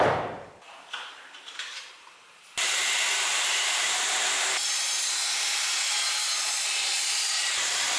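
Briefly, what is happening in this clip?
Belt grinder with an electric motor grinding a steel knife blank.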